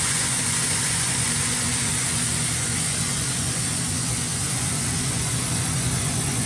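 Truck air suspension dumping: a steady hiss of air venting from the air bags as the pickup lowers to lay out, slowly fading. Under it runs the low hum of an idling engine.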